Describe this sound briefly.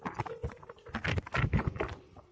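Irregular knocks, thumps and wind buffeting while riding an electric unicycle over a dirt road, with a faint steady hum underneath.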